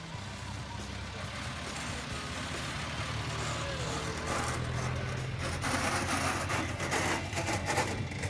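A 4x4's engine running slowly as it tows a line of soapbox carts up the hill. The carts' wheels rattle and rumble over the tarmac as they pass, loudest about six to eight seconds in.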